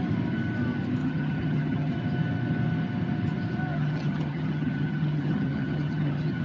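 Steady low rush of an airliner cabin's air-conditioning during boarding, with a thin, steady high whine running over it.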